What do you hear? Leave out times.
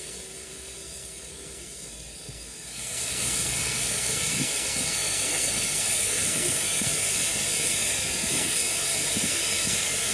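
Model gas-turbine engine of a large scale RC Bell 206 JetRanger helicopter spooling up at start-up, with a whine rising steadily in pitch.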